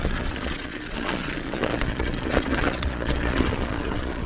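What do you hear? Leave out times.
Mountain bike ridden along a dirt trail: tyres rolling over the ground with frequent knocks and rattles from the bike, and wind rumbling on the microphone.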